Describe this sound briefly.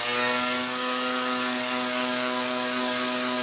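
Cordless angle grinder running with a steady whine, grinding the rusted steel of a car's door sill and throwing sparks.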